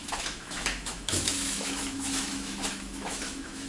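Flip-flop footsteps slapping on a laminate floor as someone walks across a room. A steady low hum starts about a second in.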